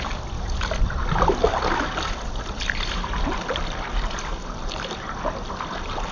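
Water trickling and lapping with irregular small splashes as a canoe is paddled across a lake, the paddle dipping and pulling through the water.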